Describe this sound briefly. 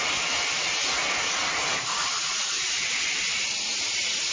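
Plasma cutter's arc cutting 2 mm sheet metal at about 25 amps on a CNC table.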